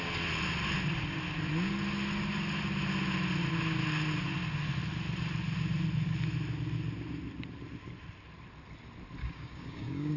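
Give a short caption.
Jet ski engine running at speed, its pitch rising and falling with the throttle, over the hiss of rushing water and spray.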